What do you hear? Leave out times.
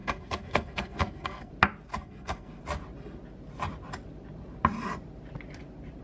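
Chef's knife chopping green onion on a wooden cutting board.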